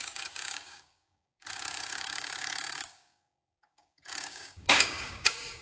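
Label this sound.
drill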